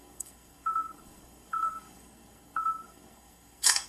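LG G3 smartphone camera's gesture-shot countdown: three short beeps about a second apart, then the camera shutter sound near the end as the photo is taken.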